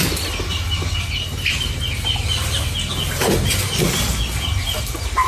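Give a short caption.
Young chickens calling.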